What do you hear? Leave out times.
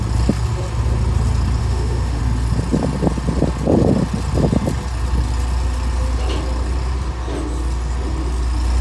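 Steady low rumble of an idling vehicle engine.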